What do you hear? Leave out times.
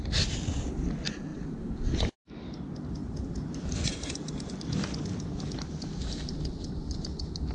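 Handling noise: a few sharp clicks and knocks over a steady low rumble.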